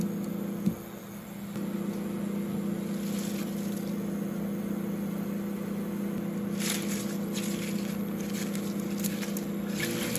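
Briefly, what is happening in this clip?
Bacon and spinach frying in oil in a nonstick frying pan.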